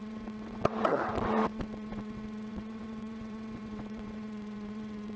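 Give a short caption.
Cabin noise of a Robin DR400 light aircraft in a glide with its piston engine throttled back: a steady drone with a constant hum.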